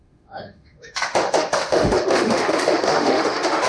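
Audience applauding, starting about a second in.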